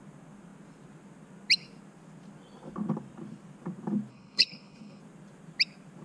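Noisy miner giving three short, sharp chirps, each a quick upward-sweeping note, spaced a few seconds apart. Softer, lower scuffing sounds come in between.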